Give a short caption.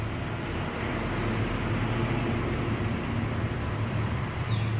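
Steady road-traffic rumble.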